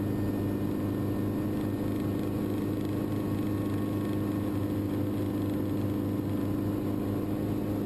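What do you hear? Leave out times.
Schweizer 300 light helicopter's piston engine and rotors running steadily in flight, heard from inside the cabin.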